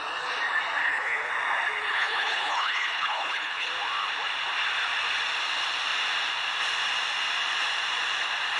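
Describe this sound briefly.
Tecsun R9012 portable receiver's speaker playing an 80-metre amateur AM transmission.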